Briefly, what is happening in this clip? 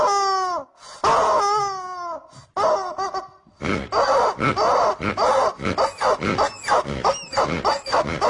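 Pig-like grunts and squeals in quick succession.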